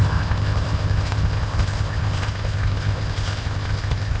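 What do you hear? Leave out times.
Toyota LandCruiser 70-series ute's engine running at steady low revs as it crawls through deep mud ruts, giving a constant low rumble with a few faint clicks.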